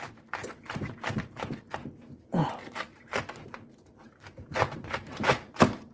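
A kitchen knife cutting through a head of green cabbage on a wooden cutting board: irregular crisp crunches and knocks, with a few sharper ones in the second half.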